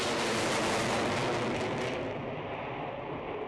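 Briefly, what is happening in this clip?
MiG-29 fighter jets' twin turbofan engines running overhead.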